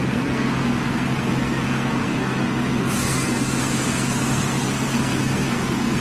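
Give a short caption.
Madrid Metro series 5500 train standing at an underground platform, its equipment giving a steady low electrical hum.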